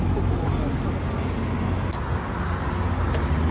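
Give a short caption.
A motor vehicle engine running close by as a low steady hum, with brief snatches of voices.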